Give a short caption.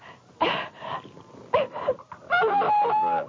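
A woman's voice wailing and moaning in distress, with no words: a run of rising-and-falling cries.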